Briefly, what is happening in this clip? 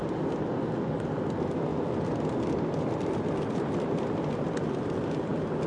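Road noise inside a moving car.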